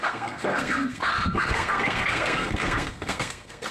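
Chicken squawking and flapping in a loud scramble as it is chased and grabbed at.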